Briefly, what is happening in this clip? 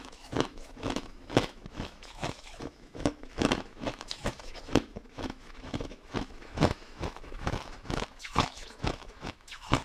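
Crushed ice being chewed, close to a lapel microphone.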